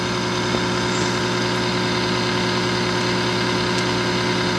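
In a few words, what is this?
CB radio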